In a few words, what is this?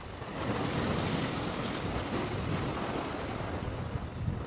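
wind and waves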